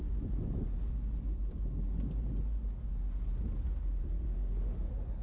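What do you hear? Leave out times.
Low, steady rumble of a 2003 Subaru Forester driving over a rough, snow-covered dirt track, with wind buffeting the camera microphone mounted outside the car.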